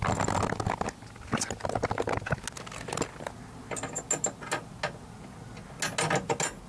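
Small metal parts clicking and rattling in short, irregular clusters as a clutch master cylinder pushrod and clevis are handled and fitted to the clutch pedal.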